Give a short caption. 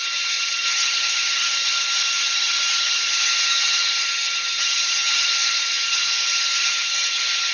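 Benchtop spindle sander running with a steady motor whine, while a wooden handle scale, likely Bocote, is pressed against the spinning sanding drum. The contact gives a continuous rasping hiss that swells and eases slightly as the piece is worked.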